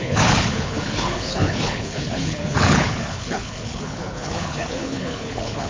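People talking indistinctly, with two short breathy bursts of noise about half a second and two and a half seconds in.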